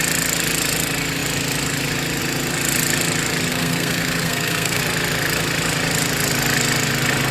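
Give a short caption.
Tecumseh 4 hp HSSK40 Snow King single-cylinder four-stroke engine on a Troy-Bilt snowblower running steadily under load while the auger and impeller throw snow, on a freshly rebuilt carburetor. It grows slowly louder as the machine comes closer.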